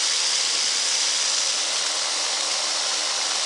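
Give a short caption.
Steady rushing hiss of airflow over an onboard camera on a flexwing microlight trike in flight, with a faint drone of its engine underneath.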